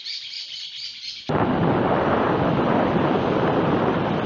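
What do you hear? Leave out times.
Birds chirping busily.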